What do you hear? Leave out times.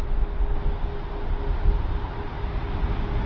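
Airbus A350-900's Rolls-Royce Trent XWB turbofans at takeoff thrust during the takeoff roll: a loud, steady jet roar, heaviest at the low end.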